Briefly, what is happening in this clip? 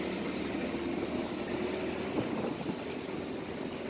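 Motorcycle ridden through city traffic, heard from the pillion seat, with wind rushing over the microphone.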